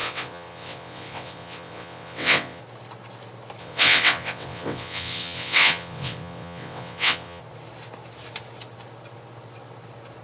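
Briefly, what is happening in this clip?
Plastic food packaging and kitchenware handled on a counter, sped up to double speed.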